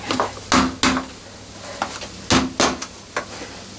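Metal farçon mould, held in a tea towel, being knocked several times, sharp knocks some in quick pairs, to loosen the baked potato farçon so it can be turned out.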